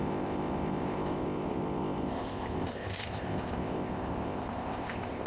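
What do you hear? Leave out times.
Steady machinery hum with several held tones from a rooftop HVAC unit running, with a few light clicks over it.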